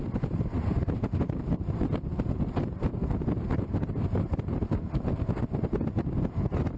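Heavy wind buffeting on the microphone inside an open-top Honda S2000 roadster driven at highway speed, a loud, constantly fluctuating low rumble mixed with the car's road and engine noise.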